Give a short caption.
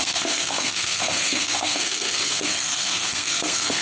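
Chopped shallots sizzling steadily in hot oil in a kadai while a wooden spatula stirs them, with frequent short scrapes and taps against the pan.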